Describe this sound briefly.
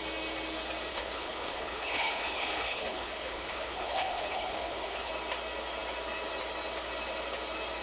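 Nutribullet blender running steadily, grinding sesame seeds into tahini, with a few light clicks from the jar.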